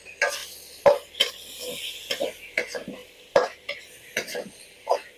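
Metal ladle scraping and knocking against a wok as diced duck meat and skin are stir-fried dry with garlic and lemongrass, in irregular strokes about two a second over a faint sizzle.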